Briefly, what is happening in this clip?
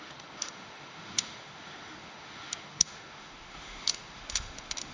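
About a dozen irregular sharp clicks and clinks of climbing gear (carabiners and quickdraws) while a climber is lowered on the rope, over a faint steady hiss.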